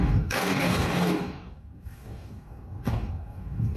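Ridgid cordless driver running for about a second, loosening the bolt that holds the truck door's window run channel. Near the end there are two short knocks.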